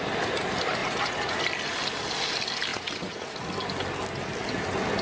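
Hot oil sizzling and crackling steadily in a wok around a frying pork omelet, with a continuous hiss and many small pops.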